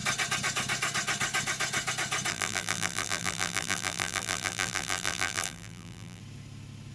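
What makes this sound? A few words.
car starter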